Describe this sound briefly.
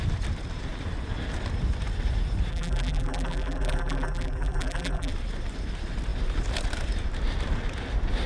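Wind buffeting an action camera on a downhill mountain bike at speed, over the running noise of knobby tyres on a dirt trail and the bike's drivetrain and frame rattling. Occasional sharp knocks and clatters come from bumps, drops and landings.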